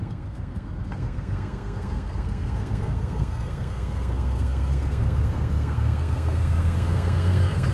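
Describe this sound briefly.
International truck's diesel engine running, heard from inside the cab with tyre noise from the gravel road.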